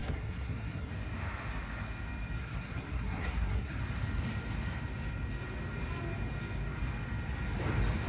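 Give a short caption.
Long double-stack container freight train rolling past a grade crossing: a steady rumble of wheels and cars.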